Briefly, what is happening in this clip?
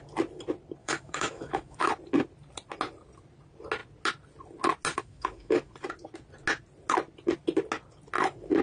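Dry chalky clay being bitten and chewed.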